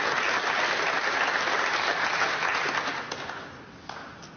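Snooker arena audience applauding a good shot, the clapping dying away about three and a half seconds in.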